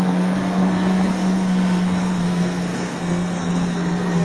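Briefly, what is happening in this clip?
Jet ski engine running steadily at speed. Its drone shifts a little in pitch with the throttle.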